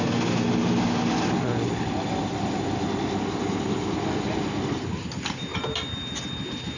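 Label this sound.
vehicle engine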